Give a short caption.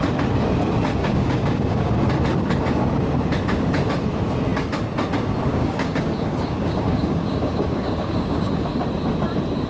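WDM3A diesel locomotive's multi-tone horn sounding two long blasts.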